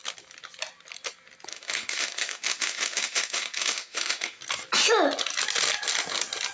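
Plastic sachet of breading mix crinkling and being shaken and tapped as its powder pours onto a plate of flour: a rapid run of crackles starting about one and a half seconds in. A short sound falling in pitch stands out about four and a half seconds in.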